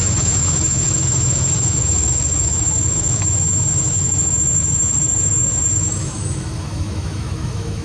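Steady outdoor background noise with a low rumble and a thin, high, steady whine that stops about five and a half seconds in, after which it is a little quieter; a single faint click about three seconds in.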